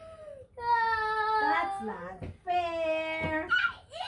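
A young girl's high voice holding two long, drawn-out notes, the second pitched lower than the first.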